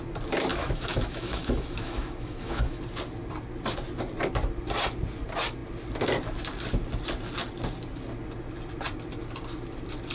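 Cardboard trading-card box and packs being handled and opened by hand: a string of short taps, scrapes and rustles, the sharpest near the start and about five and a half seconds in.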